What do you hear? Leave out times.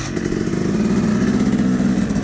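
Two-stroke dirt bike engine ridden at low speed.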